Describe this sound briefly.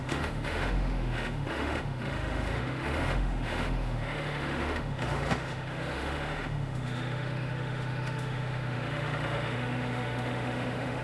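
John Deere 790 compact tractor's three-cylinder diesel engine running steadily while working the front loader.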